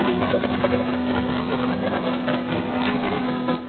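Steady low hum over a hiss of room noise. The hiss drops a little near the end.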